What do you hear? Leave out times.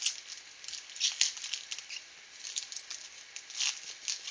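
Foil wrapper of a trading-card pack being torn open and crinkled by hand: an irregular run of sharp crackles and rustles.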